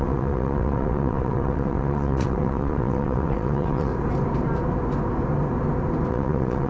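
Steady cabin noise of an Airbus A321neo in the climb: engine drone and the rush of airflow, with a steady hum and faint light ticks now and then.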